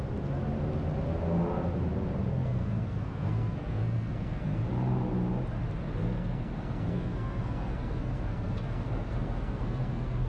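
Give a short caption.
Heavy rain falling.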